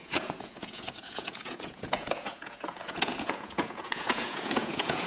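A cardboard gift box being opened by hand: its tab pulled from the slot and the lid flap swung open, with scraping, rubbing and many sharp clicks of the card, the handling busiest near the end.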